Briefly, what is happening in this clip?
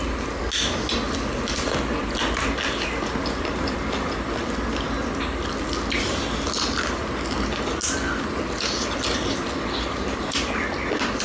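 Two people eating chicken curry and rice with their fingers, chewing and lip-smacking, with scattered sharp mouth clicks and smacks.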